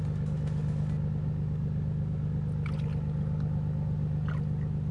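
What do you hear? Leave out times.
A motor running steadily: a deep, even hum that does not change.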